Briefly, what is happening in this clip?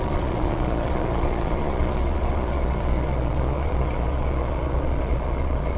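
Heavy truck engine idling steadily, a low, even hum.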